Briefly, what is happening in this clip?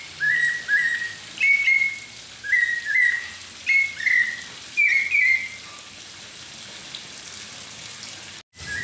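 Caged sabiá casaca-de-couro singing.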